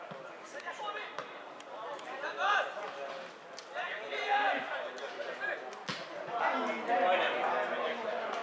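Football players shouting and calling to each other during play, several voices overlapping. A single sharp thump of a ball being kicked comes about five and a half seconds in.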